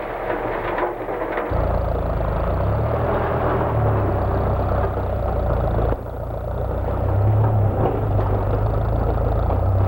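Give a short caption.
Crushed stone pouring from a tipping dump truck's bed with the truck's engine running.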